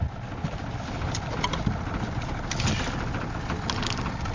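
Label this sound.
crab pot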